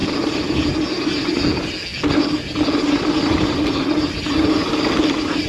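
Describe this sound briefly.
Yeti SB150 mountain bike's rear freehub ratcheting in a steady buzz as the bike coasts downhill, over the rough rolling noise of the tyres on the dirt trail.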